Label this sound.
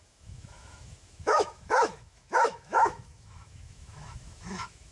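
dog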